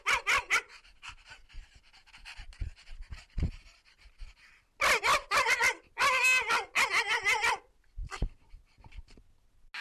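A dog yipping and whimpering in quick pulsed runs, once at the start and again from about five seconds in, with softer panting between.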